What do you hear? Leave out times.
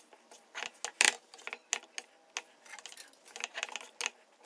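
Slotted wooden spatula tossing noodles in a nonstick wok: irregular scrapes and knocks against the pan.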